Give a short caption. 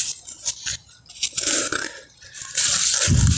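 Pepper plant leaves rustling and brushing against the phone as a hand parts the foliage, irregular and on and off.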